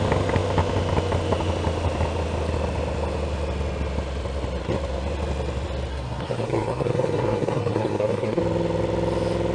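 Yamaha R1's crossplane inline-four engine with a one-off custom exhaust running at low revs while the bike slows in traffic, a steady low engine drone under road and wind noise. About two-thirds of the way in, a second steady engine note joins.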